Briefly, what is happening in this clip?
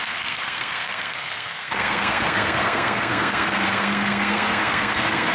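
HO-scale model freight train rolling past close by: a steady rushing clatter of the cars' wheels on the rails.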